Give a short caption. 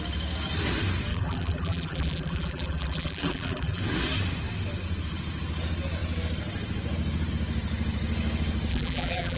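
Royal Enfield Continental GT 650's 648 cc parallel-twin engine on its stock exhaust, idling just after a cold start.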